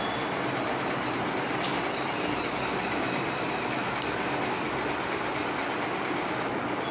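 Steady mechanical whirring hum and hiss with a fast, even ticking texture, like a running fan, with two faint clicks about one and a half and three and a half seconds in.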